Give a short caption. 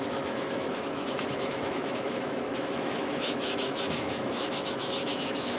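Hand rubbing on the wood of a guitar neck, working in a tinted oil finish.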